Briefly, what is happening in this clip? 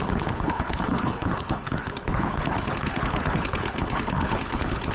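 Several paintball markers firing rapid streams of shots at once, a dense overlapping popping.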